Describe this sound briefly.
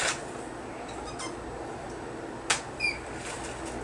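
Brown-headed parrots moving about among wooden perches, rope and newspaper: scattered sharp clicks, taps and papery rustles.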